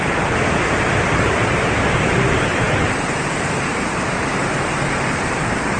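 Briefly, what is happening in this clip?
A waterfall and river rapids rushing steadily, a dense, even roar of falling and churning water.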